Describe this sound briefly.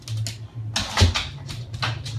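A Labrador's claws clicking and scrabbling on a laminate wood floor as it bounds about in play, in several quick flurries of taps, with a low steady hum underneath.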